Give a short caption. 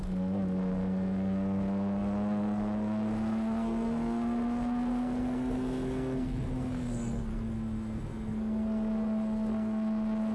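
BMW E46 M3's 3.2-litre S54 inline-six at speed, heard from inside the cabin.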